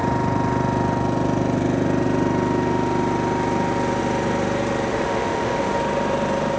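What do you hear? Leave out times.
Hatlapa L20 marine air compressor, an electric-motor-driven piston compressor, running steadily with a continuous mechanical sound and hum.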